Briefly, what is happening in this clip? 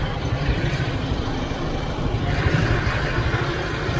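Honda Click 125i scooter's single-cylinder engine running steadily with a low rumble.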